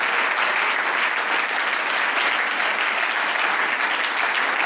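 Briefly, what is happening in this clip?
Large audience applauding: dense, even clapping at a steady level.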